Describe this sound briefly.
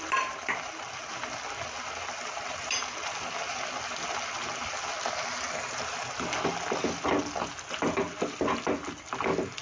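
Tomato-puree masala with peas and chopped capsicum sizzling in a kadhai.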